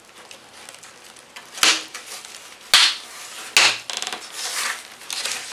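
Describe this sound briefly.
Clear hard-plastic pencil case being handled and opened: rustling and scraping of plastic against cardboard.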